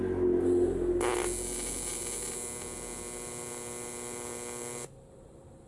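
AC TIG welding arc from a Sanjoe TIG200P AC/DC machine on thin aluminium sheet, set to 100 A, 120 Hz AC frequency and 35% AC balance. The arc strikes about half a second in with a loud start, buzzes steadily for about four seconds, then cuts off suddenly.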